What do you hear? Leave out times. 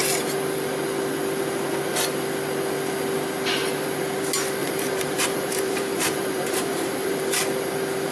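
Metal spatula scraping and knocking on the stainless steel cold plate of an ice cream roll machine as a frozen sheet of sticky rice ice cream is scraped up into rolls, with scattered sharp clicks.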